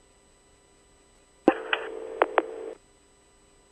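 Police two-way radio keyed with no voice: about one and a half seconds in, a click opens roughly a second of radio hiss with a steady tone and two brief clicks, then it cuts off.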